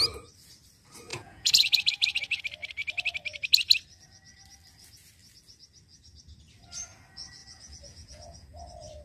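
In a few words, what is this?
songbird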